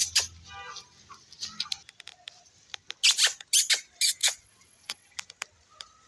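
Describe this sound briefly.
A calf suckling at a goat's teat.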